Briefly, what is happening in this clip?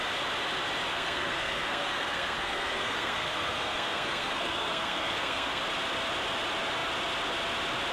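Loud steady jet-like roar of an engine running on a thrust test stand, held at a constant output. Faint whistle tones drift slowly upward in pitch underneath the roar.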